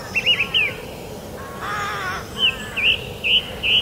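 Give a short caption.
Several songbirds singing together.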